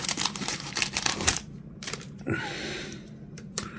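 Foil wrapper of a Topps baseball card pack crinkling in a rapid crackle as it is pulled off the cards. Then come softer rustles and a click as the stack of cards is handled.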